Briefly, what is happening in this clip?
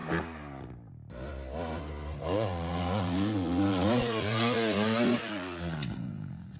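Dirt bike engine revving hard, its pitch climbing and dropping as the rider works the throttle.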